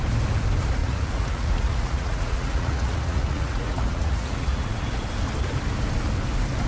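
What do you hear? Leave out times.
Steady rain falling, a dense even hiss of drops, with a low rumble underneath that swells a few times.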